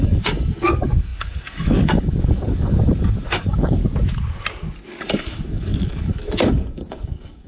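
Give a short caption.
Motorhome bonnet being shut: a few knocks and clunks.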